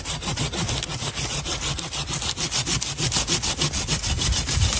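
A saw cutting through a tree branch in quick, even back-and-forth strokes.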